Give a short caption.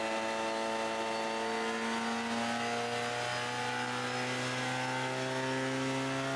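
Yamaha TMAX scooter's parallel-twin engine, fitted with an OUTEX aftermarket muffler, on a dynamometer power run.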